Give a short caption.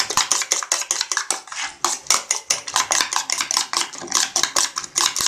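A steel spoon beating raw eggs with chopped onion in a stainless steel bowl: rapid, steady clinking of the spoon against the bowl.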